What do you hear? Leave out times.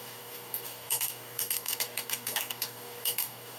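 Butter knife scraping garlic butter across slices of bread and clinking against a measuring cup, in quick bursts of small clicks and scrapes.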